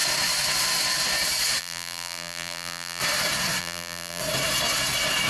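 Large vertical sawmill band saw running and cutting through a palm log: a steady, even high-pitched rush of blade and sawdust with no breaks.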